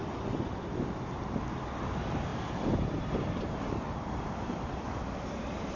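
Diesel engine of a new DAF tractor unit running as the truck pulls slowly past and away, mixed with steady road traffic noise.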